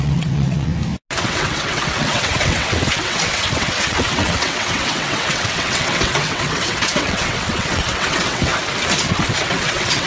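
A heavy hailstorm pelting down: a dense, steady hiss of falling ice and rain with many sharp clicks of hailstones striking. It starts abruptly about a second in, replacing a low hum.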